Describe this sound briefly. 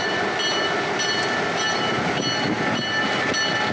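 Diesel locomotive MKT 142 running as it slowly hauls a passenger train past.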